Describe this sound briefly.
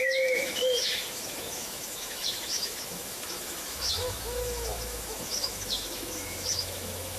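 Birds calling. A long run of low, evenly repeated hooting notes trails off into occasional single notes, over a scatter of short high chirps.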